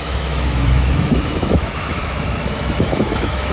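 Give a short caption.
JCB JS130 tracked excavator's diesel engine running with its hydraulics working as the boom and arm move, with short knocks now and then and wind on the microphone.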